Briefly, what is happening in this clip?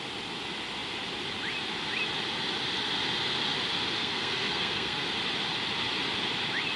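Steady rushing outdoor noise.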